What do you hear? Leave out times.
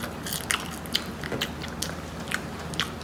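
A child biting and chewing soft twisted marshmallows from a skewer.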